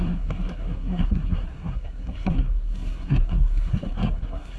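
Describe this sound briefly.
Wind buffeting the microphone of a camera mounted in a small sailing dinghy under sail in choppy water, with irregular slaps and splashes of water against the hull. The noise is a deep uneven rumble that keeps swelling and dropping.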